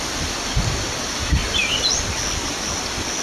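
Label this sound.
birds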